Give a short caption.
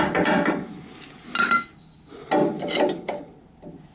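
Hand tools and steel suspension parts clinking and knocking as they are handled on a control arm, in irregular short bursts with pauses between.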